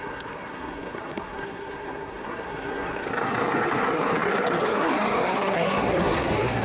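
A motor vehicle driving past, its rushing noise swelling about halfway through, with a low rumble joining before it eases off slightly near the end.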